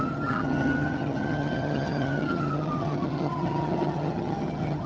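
Police car siren on wail, heard from inside the pursuing cruiser. Its pitch jumps up at the start, climbs slowly for about two seconds, falls slowly for the next three, then starts rising again near the end, over steady road and engine noise.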